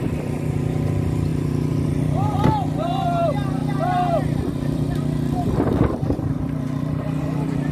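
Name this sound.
boat engine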